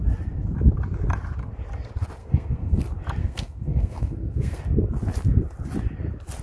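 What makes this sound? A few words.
footsteps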